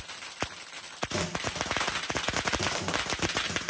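Firecrackers: a few single bangs, then, from just over a second in, a string of firecrackers going off in a dense, rapid run of bangs.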